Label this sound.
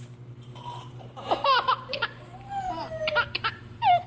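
baby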